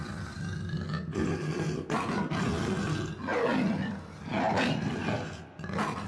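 Big cat roaring and growling: deep, rough roars that swell to their loudest in two long calls around the middle and near four to five seconds in, then die down near the end.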